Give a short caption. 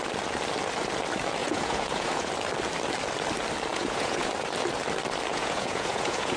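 Steady rain falling, an even hiss dotted with many small drop impacts, unchanging throughout.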